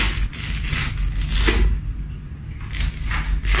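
Hook-and-loop (Velcro) patch being pressed onto and ripped off a plate carrier's loop panel: several short rasping tears, the longest near the end, as the grip of the hook side is tested.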